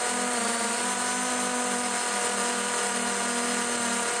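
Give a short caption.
Multirotor drone's electric motors and propellers whining steadily, several pitches held together over a hiss.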